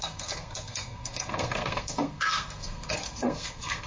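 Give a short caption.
Irregular metallic clinks and knocks as a cast-iron MerCruiser exhaust elbow is unbolted and lifted off the exhaust manifold.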